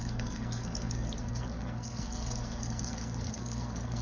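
Water pouring in a steady stream from a cardboard carton into a pot of stew base, over a steady low hum.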